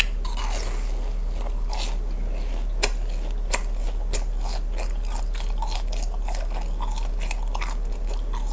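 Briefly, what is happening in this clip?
Close-miked chewing and biting of sauce-coated fried chicken, with many small, irregular crunches and mouth sounds.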